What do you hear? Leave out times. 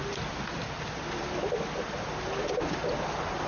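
Domestic pigeons cooing.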